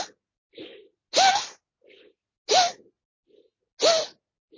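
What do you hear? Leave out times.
A person doing forceful rhythmic yoga breathing: a long breath to begin.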